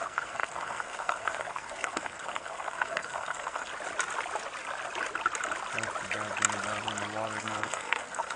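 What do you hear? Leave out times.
Stream water rushing through a metal sluice box, with wet gravel and sand tipped into it from a scoop and small scattered ticks of grit.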